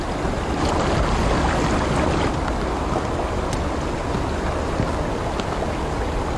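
Steady, even rush of flowing river water, with two faint ticks in the second half.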